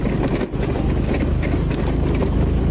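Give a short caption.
Vehicle engine running steadily under load on a steep off-road climb, with frequent short knocks and rattles from the rough track.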